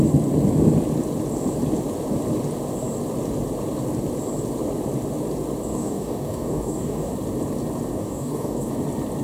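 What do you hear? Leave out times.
Thunder.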